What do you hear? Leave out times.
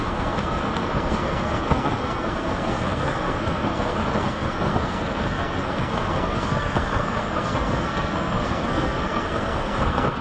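Radio-controlled car's motor whining under throttle, with tyre noise on concrete, heard from on board.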